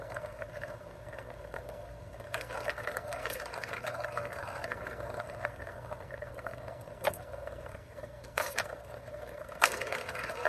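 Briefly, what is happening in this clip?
Plastic balls rolling round the circular tracks of a three-tier plastic ball-track cat toy, knocked into motion by a kitten's paw.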